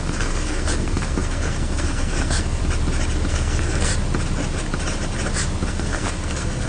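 Pencil writing on paper: a run of short, quick scratchy strokes as hour numbers are written along a hand-drawn graph axis, over a steady low hum.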